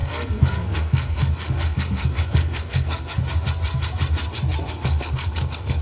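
Ground fireworks piece on a metal frame spraying sparks: a loud rushing hiss that pulses fast and evenly, with a low rumble underneath.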